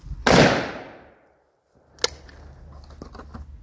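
A single shot from a Rossi S12 12-gauge single-shot shotgun about half a second in, loud and sharp, dying away within a second. It is followed by a sharp metallic click and then a few softer clicks as the action is broken open and the spent shell is taken out.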